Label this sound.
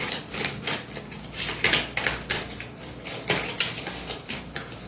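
clicking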